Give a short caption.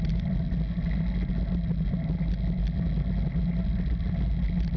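Steady low rumble of wind buffeting and tyres rolling over gravel, picked up by a bike-mounted action camera on a moving mountain bike.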